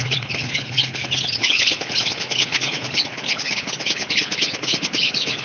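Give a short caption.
Hand-held garden sprayer misting treatment onto the leaves of diseased plants, a rough, irregular hissing and rustling, with small birds chirping throughout.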